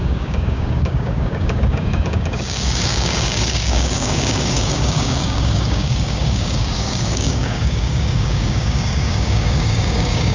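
Water spraying from a garden hose onto planters of chives: a steady hiss of spray falling on the soil, starting about two and a half seconds in and shifting in level a couple of times.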